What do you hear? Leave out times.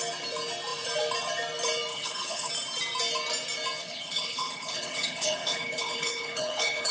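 Many cowbells (sonnailles) on a grazing herd clanking at once: a continuous jangle of overlapping ringing tones at many different pitches.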